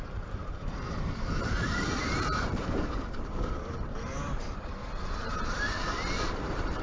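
Alta Redshift MXR electric dirt bike being ridden on a dirt trail, its electric motor whine rising briefly twice with the throttle over a steady rush of wind and trail noise.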